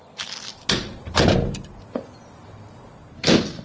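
A door being opened and shut: a sharp latch-like click about a second in, a dull thump just after, and a door swinging closed near the end, after which the steady high background sound cuts off.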